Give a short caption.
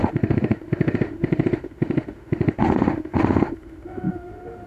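Airsoft rifle firing in short full-automatic bursts, a rapid even clatter of shots broken by brief pauses.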